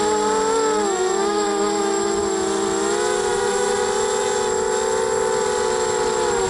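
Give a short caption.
ZMR 250 mini quadcopter's brushless motors and propellers whining in flight, heard from the quad's own camera, the pitch rising and falling with the throttle.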